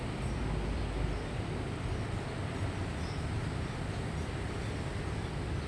Soundscapes > Urban
ambiance with distant traffic jogging track 01
A recording of the ambiance on the jogging track area of Diponegoro University. Recorded relatively deep into the park, sounds of nature, wind, running water, and distant vehicles can be heard.
distant, urban, soundscapes, vehicles, park, track, jogging